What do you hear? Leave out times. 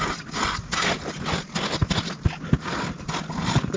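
A metal shovel scraping and spreading sand along the bottom of a dirt trench, mixed with crunching footsteps.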